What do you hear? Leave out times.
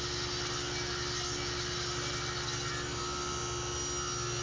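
Table saw running and ripping a bent-laminated wooden arch to width, the blade cutting steadily through the wood over a steady motor hum.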